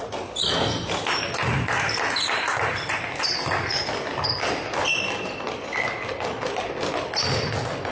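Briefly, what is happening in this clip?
Basketball bouncing on a gym floor and sneakers squeaking and pounding during play, in a large hall. A few single bounces early on.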